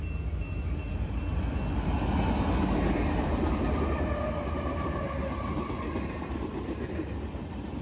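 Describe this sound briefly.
Freight train passing close by.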